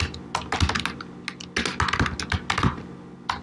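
Typing on a computer keyboard: a quick, irregular run of key clicks with a short pause about three seconds in.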